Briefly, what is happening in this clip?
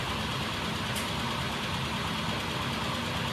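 Homemade magnet-driven crankshaft machine, powered by a small 12-volt electric motor, running steadily with a continuous mechanical whir.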